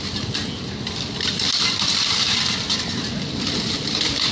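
Steel clinking and clanking of two fighters in full plate armour exchanging blows: a run of sharp metallic strikes and rattles, busiest about a second in and again near the end.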